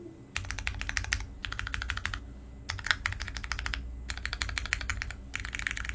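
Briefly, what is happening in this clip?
Typing on a custom 60% mechanical keyboard fitted with lubed, filmed and spring-swapped Hyperglide Brown tactile switches on a polycarbonate plate, under GMK keycaps. The keystrokes come in fast runs broken by a few short pauses.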